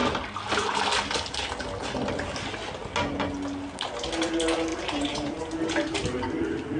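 Beef and broth poured from a pressure cooker into a metal karahi: liquid splashing and pouring, then pieces of meat sliding in, with scattered small clicks and knocks.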